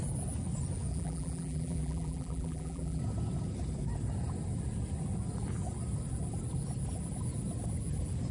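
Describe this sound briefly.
Shallow stream trickling over stones, with a steady high-pitched trill of crickets over it.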